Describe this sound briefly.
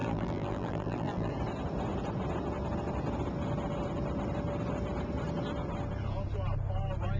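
Steady cabin noise of an airliner in flight.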